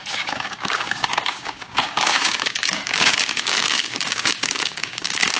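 A foil blind-box bag being torn open and crumpled by hand. Quieter scattered crackles come first, then a dense, rapid crinkling and crackling from about one and a half seconds in.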